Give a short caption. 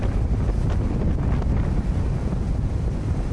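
Strong wind buffeting the microphone without letup, over the rush of sea water breaking along a tanker's hull.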